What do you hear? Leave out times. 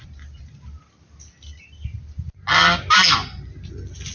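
Domestic geese honking.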